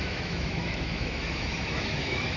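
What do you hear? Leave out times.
Road traffic passing close by.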